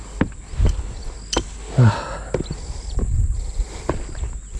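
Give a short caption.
Handling noises and footsteps as a snakehead fish caught on a set line is lifted from the water and carried onto a gravel bank: scattered light clicks and scuffs, with a few short throat sounds or coughs from the angler.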